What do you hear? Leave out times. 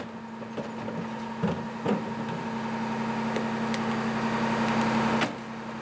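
A CCC integrated rear-loader garbage truck. Its engine and hydraulics run with a steady hum while the cart tipper dumps a cart, with several sharp clanks of the cart against the hopper. Later the engine changes pitch and grows louder as the truck moves off.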